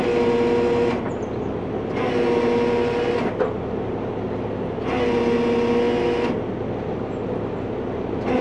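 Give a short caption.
Heavy-duty rotator wrecker's diesel engine running steadily under a hydraulic load as it winches a stuck backhoe.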